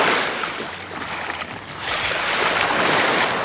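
Small sea waves washing in at the water's edge, two swells of rushing water each lasting a second or two.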